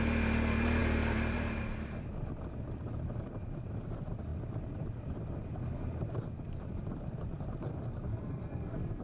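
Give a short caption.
Can-Am Outlander 850 ATV's V-twin engine running steadily as it climbs a steep dirt hill.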